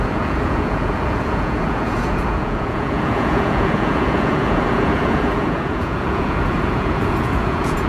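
Steady cabin noise of an Airbus A340-600 in flight, an even rush of engine and airflow noise.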